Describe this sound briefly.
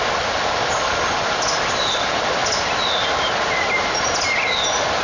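Forest ambience: a steady, even background rush with small birds chirping and calling on and off.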